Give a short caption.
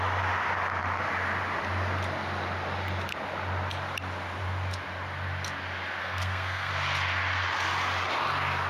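Small waves of the sea washing onto a sandy beach.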